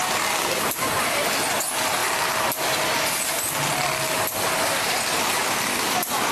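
Automatic battery shrink-sleeve wrapping machine running: a steady hiss with a sharp clack about once a second as it cycles.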